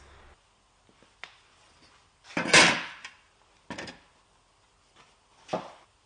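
Handling noises on a wooden workbench as a sheet-metal motor dust guard is moved and a cloth is shaken out: a few short knocks and rustles, the loudest about two and a half seconds in.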